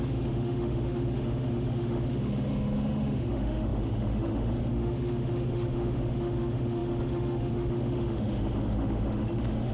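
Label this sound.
drone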